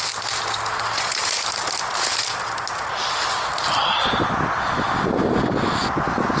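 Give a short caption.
Dry stems and twigs rustling and snapping as someone pushes through brush on foot, a steady run of crackling ticks.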